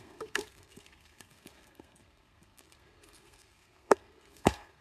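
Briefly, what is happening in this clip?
Batoning firewood.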